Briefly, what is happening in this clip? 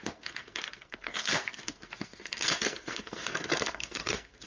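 A USPS Priority Mail mailer bag being crumpled and pulled open by hand, in irregular bursts of crinkling and tearing with a few short pauses.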